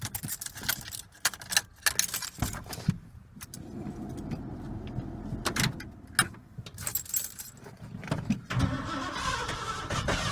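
Keys rattling in the ignition, then the 1985 Ford F-150's 302 V8 cranking over on the starter on a cold day and starting up near the end.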